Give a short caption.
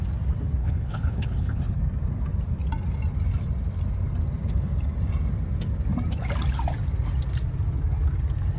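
Water trickling and sloshing in a boat's live-well tank, over a steady low rumble, with occasional short clicks and knocks.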